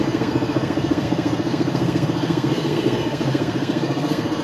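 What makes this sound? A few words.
motor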